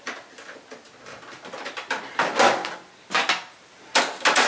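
Plastic and metal clicks and scrapes from an optical drive being fitted into the front bay of a Dell Dimension 5150 tower case. The knocks are irregular, with the loudest a little past halfway and a quick run of clicks near the end.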